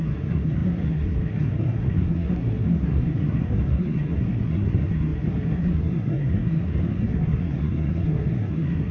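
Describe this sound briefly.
Boeing 747's jet engines heard from inside the cabin over the wing: a steady low rumble with a whine rising in pitch.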